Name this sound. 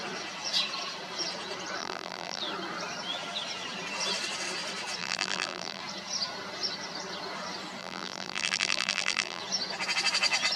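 magpie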